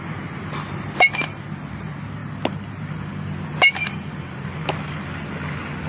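Softball bat hitting softly tossed balls: three sharp hits about two and a half seconds apart, each with a short ringing ping, over a steady low background hum.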